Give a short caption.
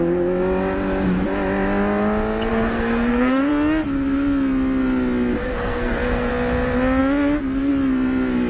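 Kawasaki Z900's inline-four engine, fitted with a loud aftermarket exhaust, under way.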